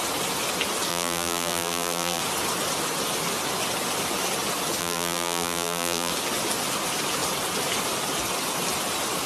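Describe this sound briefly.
Steady rain falling: an even, unbroken hiss with a few faint drop ticks.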